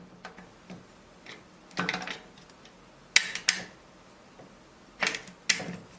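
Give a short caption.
Irregular metallic clicks and clacks as a replacement lock cylinder is pushed into a T-handle vending machine lock, with knocks from the acrylic display case being handled.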